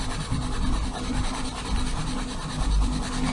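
Caran d'Ache Luminance wax-based coloured pencil shading on paper: a faint, uneven scratching of the lead across the paper.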